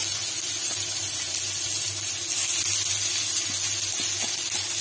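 Potato, onion and green chili frying in oil in a nonstick pan: a steady soft sizzle, over a low steady hum, with a few light clicks of a steel spoon against the pan in the second half.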